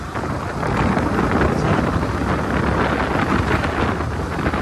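Wind rushing over the microphone of a moving motorcycle, with vehicle noise underneath; it gets louder about a second in.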